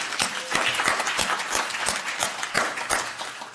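Applause: a room of people clapping, with one nearby pair of hands clapping loudly and evenly about three times a second. The clapping dies away near the end.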